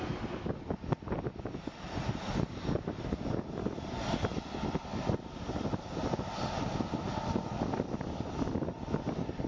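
Jet airliner engines running at taxi power, a steady, loud rush with a rough, gusty rumble underneath from wind buffeting the microphone.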